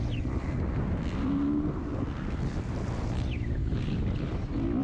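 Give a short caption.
Dirt bike engine running hard on a motocross track, its pitch climbing and dropping again and again with the throttle and gear changes, with wind rushing over the microphone.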